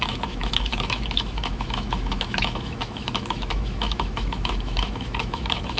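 A clear plastic stirrer clicking and rattling rapidly against the inside of a plastic cup of water, stirring powder in until it dissolves.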